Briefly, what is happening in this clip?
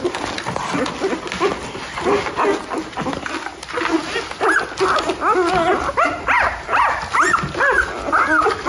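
Four-day-old Labrador retriever puppies squeaking and whimpering in a constant stream of short rising-and-falling cries as they crawl to their mother to nurse.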